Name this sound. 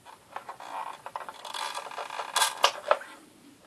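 hand tools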